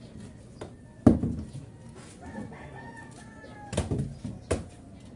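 A rooster crowing in the background, with one loud knock about a second in and a run of sharp knocks near the end, roughly one every three-quarters of a second.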